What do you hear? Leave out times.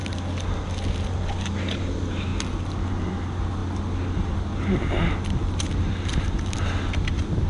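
An engine running steadily with an even low hum, with scattered short clicks and scrapes over it.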